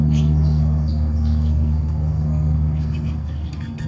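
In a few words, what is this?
songbird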